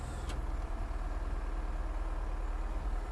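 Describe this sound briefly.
Wheel loader's diesel engine running, heard from inside the cab.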